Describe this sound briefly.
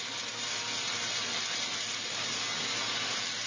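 Arc welding of a pipe-to-flange joint: a steady, dense crackle from the arc, with a low hum underneath.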